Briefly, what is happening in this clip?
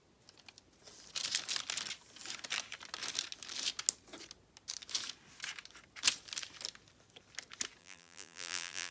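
Hands kneading and stretching sticky slime on a paper sheet: the slime crackles, pops and peels while the paper crinkles, in irregular bursts.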